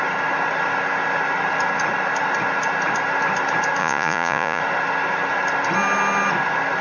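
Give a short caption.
Steady electrical hiss and hum with scattered light clicks, as the motor is jogged from the computer.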